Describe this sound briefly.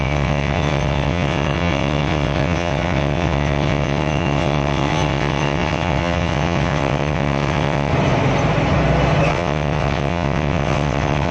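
Hino AK8 bus's diesel engine and road noise, steady, heard from inside the cabin while driving.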